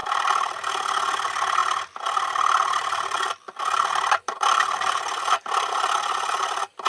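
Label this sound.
hand file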